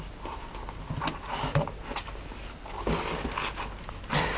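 Hands handling a cardboard Kindle box, trying to work its tight lid off: a few light knocks and taps as it is gripped and tilted, and a louder scrape near the end.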